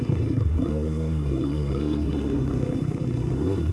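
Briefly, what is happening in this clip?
Hyper X 250 dirt bike's engine running while riding, its pitch rising and falling with the throttle.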